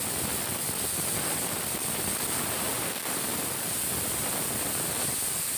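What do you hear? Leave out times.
CNC plasma cutter with a 60 A plasma power source cutting thin aluminium sheet: a loud, steady rushing hiss of the arc and compressed air.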